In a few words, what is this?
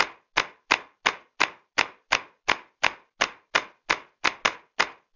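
ticking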